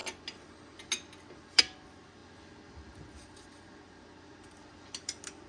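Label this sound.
torque wrench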